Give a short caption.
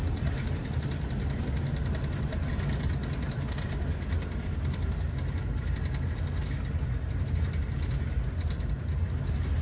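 Steady low rumble of an engine running, heard from inside the parked motorhome's cabin.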